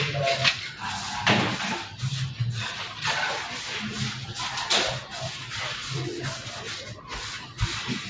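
Hand sanding of a varnished wooden door panel: repeated scratchy rubbing strokes of abrasive on wood, uneven in pace.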